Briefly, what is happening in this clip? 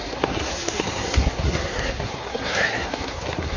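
Wind buffeting a phone's microphone on the move outdoors: an irregular low rumble over a steady hiss.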